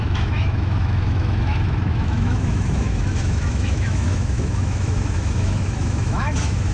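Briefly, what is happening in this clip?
Long-tail boat engine running steadily under way, a loud low drone driving the boat along the canal.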